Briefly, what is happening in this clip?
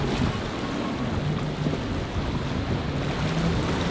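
Outboard motors of center-console boats droning as they run through rough inlet chop, under a steady wash of breaking waves and wind buffeting the microphone.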